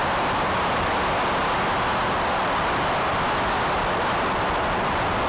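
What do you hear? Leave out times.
Loud, steady rush of wind mixed with the running electric pusher motor and propeller, picked up by the camera riding on a ParkZone F-27C Stryker foam flying wing in flight.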